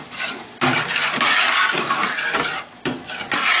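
A spoon stirring and scraping thick tomato-puree gravy in a stainless steel sauté pan on the heat, in long rough strokes broken by two short pauses.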